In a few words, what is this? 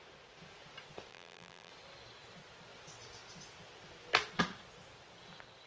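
longbow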